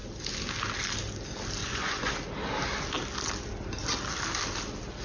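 A gloved hand squeezing and kneading raw chicken mince with grated cheese, chopped onion and herbs in a glass bowl: wet squelching and crunching in repeated swells, about one or two a second.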